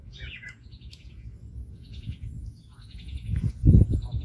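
Birds calling and chirping at intervals over a low outdoor rumble, one call falling in pitch in the first second. About four seconds in comes a brief cluster of low thuds, the loudest sound.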